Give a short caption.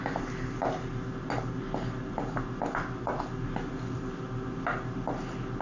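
Spatula scraping and tapping against a glass mixing bowl, a string of light irregular clicks, as melted chocolate, peanut butter and butter are scraped out onto cereal. A faint steady hum underneath.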